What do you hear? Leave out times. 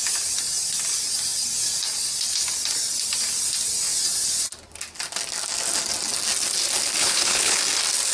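Aerosol spray paint cans hissing as paint is sprayed onto a stencil.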